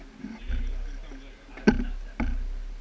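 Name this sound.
knock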